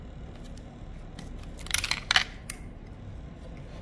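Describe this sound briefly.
Hard plastic clicking and clacking as a keycap and its clear display cube are handled.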